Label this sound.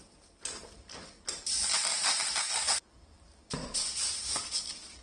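food preparation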